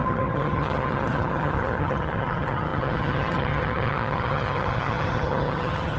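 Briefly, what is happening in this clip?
Airbus A350-1000's twin Rolls-Royce Trent XWB turbofans running at high power for takeoff: a steady rumbling rush with a whine that holds one pitch.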